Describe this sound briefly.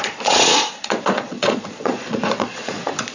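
Pneumatic air chisel hammering in short bursts on the rusted steel lock ring of a fuel pump module to break it loose.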